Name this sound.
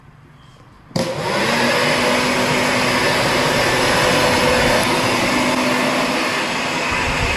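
hair dryer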